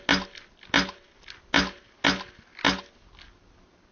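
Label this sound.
rifle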